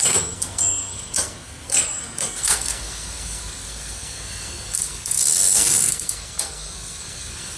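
Royal manual typewriter's carriage mechanism being worked: a run of sharp clicks roughly every half second, then a longer sliding rush about five to six seconds in as the carriage travels along its rack, and one last click.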